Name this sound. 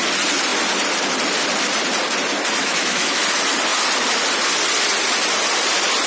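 firecrackers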